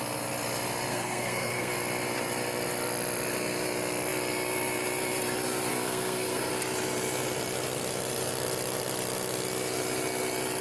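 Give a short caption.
Single-cylinder four-stroke engine of a CD 70-type motorcycle running steadily under load, belt-driving a thresher from its rear wheel, with the thresher running along with it.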